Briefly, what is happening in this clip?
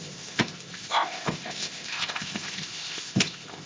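Small wooden boat on a canal, with irregular sharp knocks against the hull and splashing water as a baited fishing longline is hauled in by hand.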